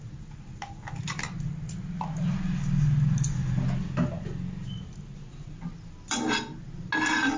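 A spatula scraping and knocking around a non-stick kadai as ghee melts in it. It starts about six seconds in and is the loudest sound; before that there are only a few faint clicks and a low hum.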